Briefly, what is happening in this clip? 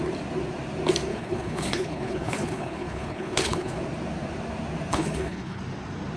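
A plastic ball rolling in the tracks of a plastic tower cat toy as a kitten bats it, with irregular sharp clicks and taps scattered through, over a steady low hum.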